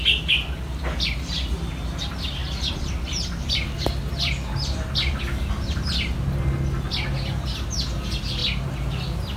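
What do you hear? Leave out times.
Small birds chirping.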